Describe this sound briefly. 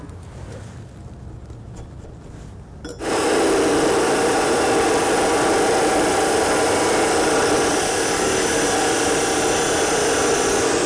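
Metal-cutting chop saw cutting through a DOM steel tube.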